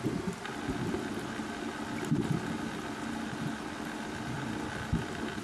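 Sound heard underwater: a steady engine-like hum, with a few short dull knocks, the loudest near the middle.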